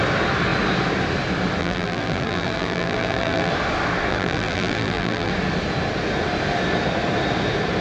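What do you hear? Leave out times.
Boeing 777-200ER's twin Rolls-Royce Trent 800 turbofans at low taxi thrust: a steady jet engine rumble with a faint high whine, heard from a distance.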